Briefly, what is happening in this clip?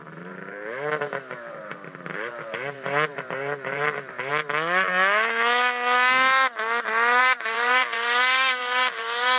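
Polaris 800 RMK snowmobile's two-stroke engine idling.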